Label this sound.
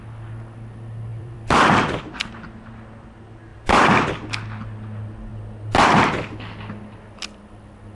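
revolver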